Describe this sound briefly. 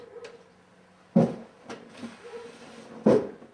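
Slow, heavy footsteps of a person in boots climbing a staircase.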